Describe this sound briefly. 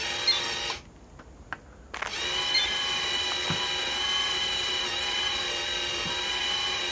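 The electric motor driving a homemade conveyor belt, running with a steady whine and stopping and starting abruptly several times.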